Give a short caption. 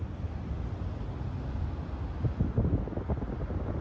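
City road traffic: a steady rumble and hiss of passing vehicles.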